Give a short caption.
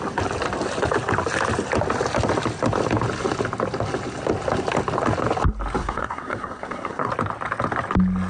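Marbles and wooden balls clattering and clicking in quick succession as they roll down a water-filled marble run, with water rushing through the tracks. After two abrupt breaks the rapid clicking thins out and a steady rush of flowing water takes over.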